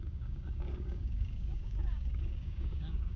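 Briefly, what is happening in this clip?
Street noise.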